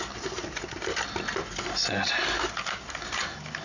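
Plastic casing of a Behringer U-Phoria UM2 audio interface clicking and scraping in the hands as it is pried apart and its clip worked loose, with a sharper click near the end.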